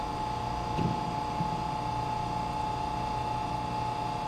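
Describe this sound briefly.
Electric hydraulic pump of a concrete compression testing machine running with a steady whine as it loads a concrete cylinder.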